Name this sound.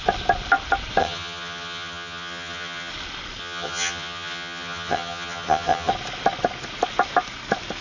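stir-frying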